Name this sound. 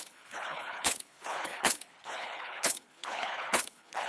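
rifle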